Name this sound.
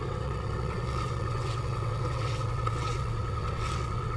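boat engine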